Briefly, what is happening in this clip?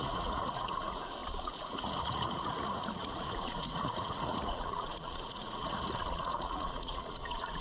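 Steady rushing and bubbling of water, heard underwater.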